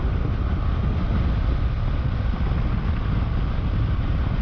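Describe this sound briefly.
BMW F800GS parallel-twin engine running through its stock exhaust while riding, under steady wind noise on the microphone.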